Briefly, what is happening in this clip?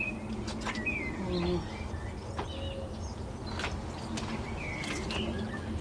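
Wild birds singing faintly: scattered short chirps and warbled phrases.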